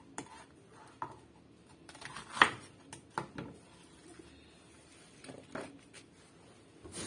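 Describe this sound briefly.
Kitchen knife cutting an onion on a cutting board: a handful of separate sharp knocks as the blade meets the board, spaced unevenly.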